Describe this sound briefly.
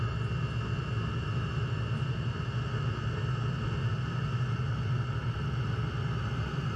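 Exhaust of a VEVOR diesel parking heater, running on waste oil at a high setting with a catalytic converter in its burn chamber, blowing out of its corrugated exhaust pipe with a steady low rumble. A thin steady whine sits above it.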